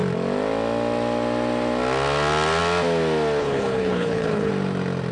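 Tuned-up 130 cc Honda Scoopy scooter's single-cylinder four-stroke engine revved on the stand through an SKR aftermarket racing exhaust. A short blip comes first, then one long rev climbs to a peak about three seconds in and falls back toward idle near the end.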